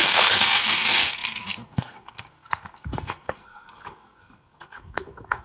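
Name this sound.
shrink wrap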